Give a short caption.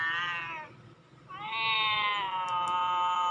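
Recorded cat meows and yowls played through a laptop's speakers: six drawn-out calls with pauses between them.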